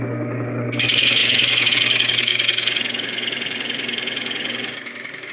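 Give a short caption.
Drill press running with a rosette cutter spinning, first as a steady motor hum.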